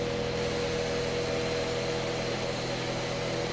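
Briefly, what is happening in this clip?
Haas SL30T CNC lathe spindle and chuck running at about 2,500 rpm with a steady high whine over a hum.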